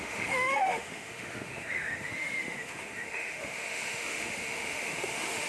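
Small waves washing steadily over shallow sea water, with light splashing. A brief voice is heard just before half a second in, the loudest moment.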